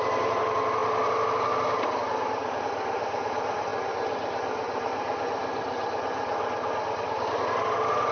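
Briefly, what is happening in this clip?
Motorcycle engine running steadily.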